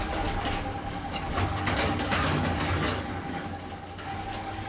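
Wheel loader's diesel engine running steadily while its raised bucket tips sand into a dump truck's steel bed, with a dense rattling of material pouring in during the first three and a half seconds.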